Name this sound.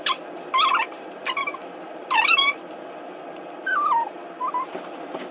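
pet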